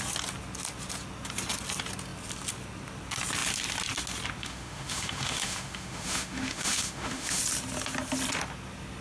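Clear plastic bag crinkling and rustling in irregular bursts as it is handled and pulled off new stainless steel exhaust pipes, dying down about eight and a half seconds in.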